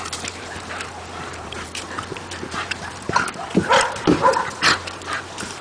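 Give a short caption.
A German Shepherd and a Staffordshire Bull Terrier play-wrestling in a sand pit: irregular scuffling, thumps and scrapes in the sand, with a few short dog sounds.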